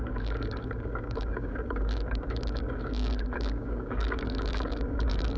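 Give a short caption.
Wind buffeting the microphone of a camera riding on a moving bicycle, with a heavy low rumble and frequent small rattles and knocks from the bike over the path.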